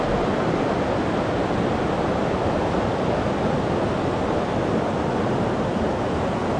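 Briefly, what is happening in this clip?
A shallow, rocky mountain river running fast over stones in riffles: a steady rush of water.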